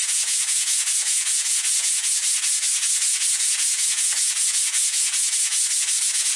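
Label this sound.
sandpaper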